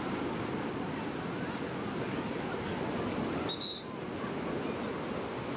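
Ocean surf breaking steadily on a sandy beach, a constant loud wash of waves, with bathers' voices faint among it. About three and a half seconds in, the noise briefly drops out with a short high beep.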